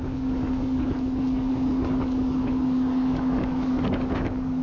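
Electric Club Car DS golf cart driving at speed and picking up pace: a steady, even-pitched hum from the drive over a rumble of wind and tyre noise on the microphone.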